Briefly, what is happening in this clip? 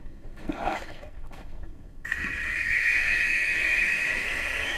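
Knocks and rustles of the toy helicopter being handled and set down.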